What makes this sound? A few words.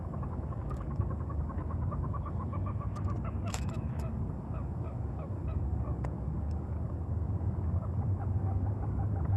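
animal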